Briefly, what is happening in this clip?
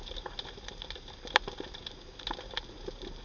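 Underwater sound on a rocky reef: irregular sharp clicks and crackles over a steady hiss and a faint steady high tone.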